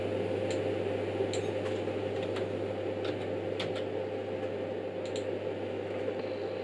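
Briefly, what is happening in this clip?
Steady low hum of room and bench noise with faint, irregular ticks.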